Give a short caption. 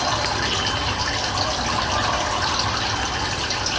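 Steady running water.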